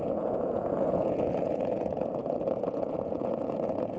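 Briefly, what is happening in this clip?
Skateboard wheels rolling fast on rough asphalt, a loud steady rolling noise.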